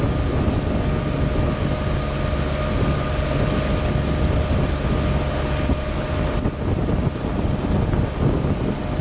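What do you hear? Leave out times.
Tohatsu MFS50 four-stroke outboard motor running steadily with the boat underway, over the rush of water churning past the hull in a choppy sea.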